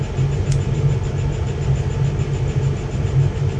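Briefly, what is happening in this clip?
Handheld 3D pen's filament-feed motor running with a steady low drone as it pushes plastic filament through the heated nozzle.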